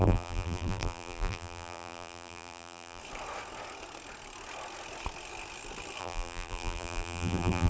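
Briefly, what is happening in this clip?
OPEN U.P. gravel bike rolling over a rutted, rocky dirt track.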